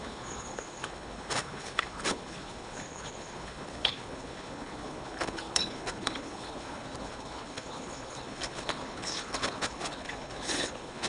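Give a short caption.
Someone eating spicy mixed noodles: intermittent slurps of noodles, with a few sharp clinks of a utensil against the dishes.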